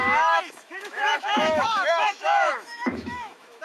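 Players and spectators shouting during Jugger play. A drum thumps about every one and a half seconds underneath, the Jugger timekeeper's 'stone' count.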